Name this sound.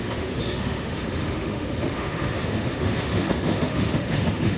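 freight train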